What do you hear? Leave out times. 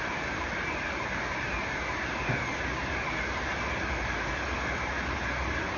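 Floodwater rushing in a fast current across a flooded street, a steady unbroken rush of water.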